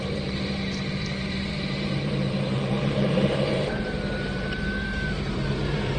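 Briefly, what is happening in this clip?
Diesel engines of road-paving machinery, an asphalt paver and a tandem road roller, running steadily with a broad mechanical clatter, slowly getting quieter.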